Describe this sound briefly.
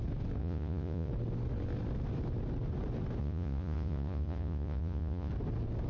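Motorcycle engine running steadily under way, its revs rising and falling a little through the bends, with heavy wind buffeting the microphone.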